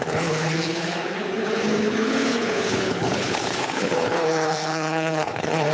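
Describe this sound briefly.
Rally car engine revving hard at racing speed, its pitch climbing and dropping again and again through gear changes and braking for corners.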